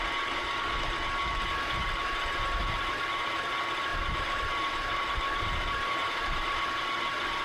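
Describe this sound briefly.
Metal lathe running under power as a Stressproof steel plug is turned down, with a steady high gear whine over an uneven low rumble.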